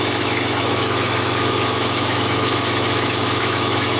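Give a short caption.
Homemade waste-oil biodiesel processor running: a one-horsepower electric motor turns a GM power steering pump that pushes oil up to a centrifuge. The result is a steady mechanical hum with a hiss of circulating oil.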